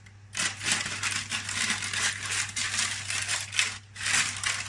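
Brown baking-paper cupcake cases crinkling and rustling as they are handled and pressed into a baking tray, in two stretches, the longer one first.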